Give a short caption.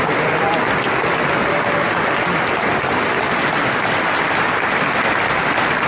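An audience applauding steadily, many hands clapping at once in a dense, unbroken stream.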